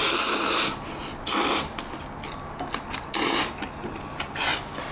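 A person blowing on hot jjajang ramen noodles lifted on chopsticks to cool them: one longer puff of breath, then three short puffs spaced a second or more apart.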